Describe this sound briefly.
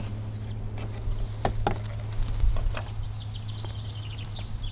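Light wooden clicks and knocks, a handful of sharp ticks spread out, as the thin wooden bottom rails of a Hoffman brood frame are pushed into the slotted side bars by hand, over a steady low hum.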